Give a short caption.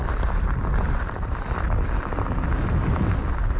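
Wind rumbling on the microphone, with scattered short crunches on snow.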